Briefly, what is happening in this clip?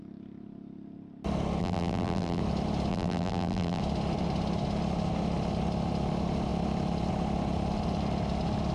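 A mini bike's Tillotson 212cc single-cylinder four-stroke engine running hard.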